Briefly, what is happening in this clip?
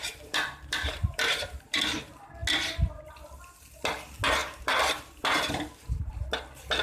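A spatula scraping and knocking against a frying pan as fried octopus and squid are stirred through chili sambal.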